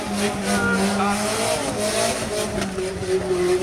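Pickup truck engine running hard on a dirt track, its pitch rising and falling.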